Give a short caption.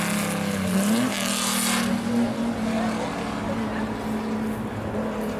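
Maserati 250F Grand Prix car's straight-six engine at high revs.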